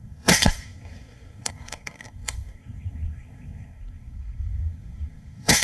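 Two shots from a Kral Puncher Breaker .22 PCP air rifle, about five seconds apart, each a sharp crack with a second crack close behind it. Between them come a few light clicks as the rifle's action is worked for the next shot.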